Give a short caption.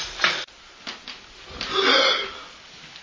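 A scuffle among furniture.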